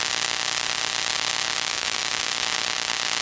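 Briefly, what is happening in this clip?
Steady hiss with a low electrical hum underneath, unchanging throughout: the background noise of a home-movie transfer with no recorded sound.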